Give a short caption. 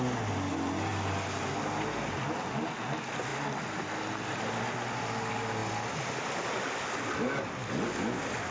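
Stand-up jet ski engines running at the water's edge, their pitch holding and stepping up and down as they are revved, over a steady wash of noise.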